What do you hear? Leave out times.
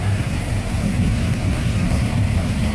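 Waterfall pouring into a rock pool: a steady rush of falling water with a low rumble underneath.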